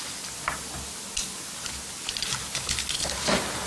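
Scattered light clicks and taps as fingers handle a small plastic miniature model camera and its metal strap rings, with a louder knock near the end.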